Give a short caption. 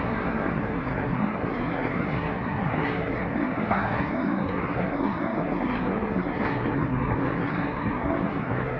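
Steady supermarket background: a constant low hum from refrigerated display cases under a continuous rushing noise. Faint voices can be heard in the distance.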